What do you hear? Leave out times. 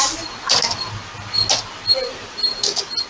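Computer keyboard typing: quick runs of keystrokes with single clicks between them.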